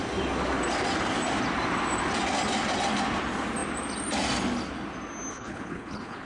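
Tosaden tram running with a steady rumble, three short hisses of air and a brief high squeal about three and a half seconds in; the noise dies down near the end.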